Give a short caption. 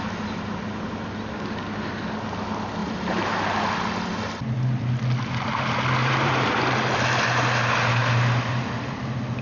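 Small waves washing onto a pebble beach, rising and falling in four swells of hiss, over a faint steady low hum.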